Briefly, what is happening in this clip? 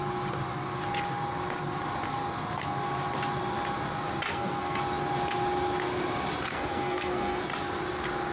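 Steady electric hum of a standing KuMoHa 42 electric railcar.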